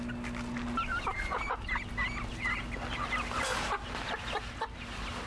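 Chickens clucking and cheeping in a run of short, quick calls, with a brief rustle a little past halfway.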